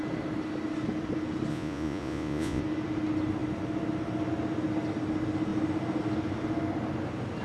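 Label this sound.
crane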